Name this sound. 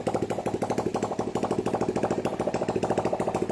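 motorcycle engine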